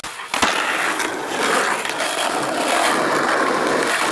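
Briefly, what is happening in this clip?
Skateboard wheels rolling on rough asphalt.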